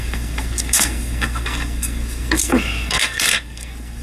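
Scissors cutting folded paper and being handled on a wooden table: a few sharp snips and knocks, one about a second in and a quick cluster around three seconds in.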